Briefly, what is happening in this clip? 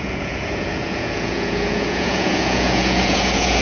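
English Electric Class 40 diesel locomotive running light engine.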